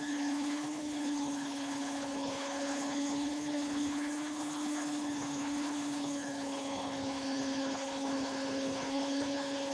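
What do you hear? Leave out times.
Wet/dry vacuum motor running steadily with a strong hum, its hose vacuuming the leftover water out of a toilet tank. The pitch dips briefly now and then as the load on the motor changes.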